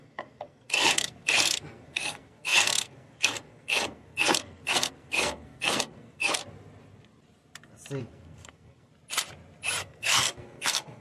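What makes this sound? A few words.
power tool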